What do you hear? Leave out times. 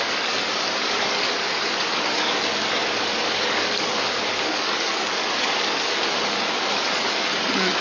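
Heavy rain pouring steadily onto a grass yard, an even, dense hiss.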